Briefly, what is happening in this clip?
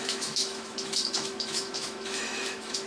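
Small metallic clicks and light scraping of a lathe compound slide being reassembled by hand: cap head screws and the slide's feed screw being fitted.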